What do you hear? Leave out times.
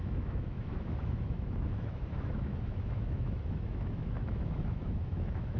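Wind rushing over the microphone of a camera on a moving motorcycle: a steady low rumble that does not let up.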